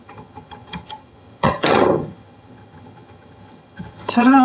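Small metal craft tool trimming a vinyl decal on a tumbler: a few faint ticks, then one sharp clack about two seconds in that rings briefly. Near the end a voice sings out "Ta-da!"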